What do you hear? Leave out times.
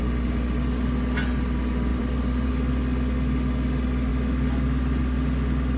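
Takeuchi TB210R micro excavator's small diesel engine running steadily while the boom, arm and bucket are worked hydraulically.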